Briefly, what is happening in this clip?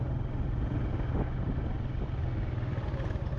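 Motorcycle engine running steadily while riding, a constant low hum under a steady rush of noise.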